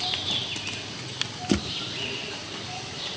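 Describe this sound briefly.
Outdoor ambience of several birds chirping and trilling, calls overlapping throughout.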